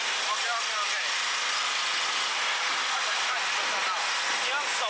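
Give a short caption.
Boat generator engine running steadily, a constant drone with a steady hum.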